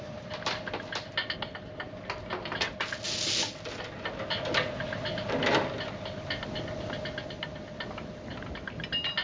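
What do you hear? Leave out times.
Scattered metallic clicks and clinks as a shackle is fitted to a Fortress aluminium anchor with a wrench, over a steady hum.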